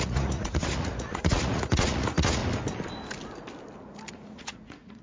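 Fast clatter of many hard plastic clicks as keycaps are pulled off a mechanical keyboard, dense and loud at first, then thinning to scattered single clicks over the last couple of seconds.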